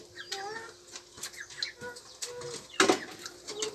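Domestic chickens clucking softly, with a brief loud flurry of wing-flapping about three seconds in.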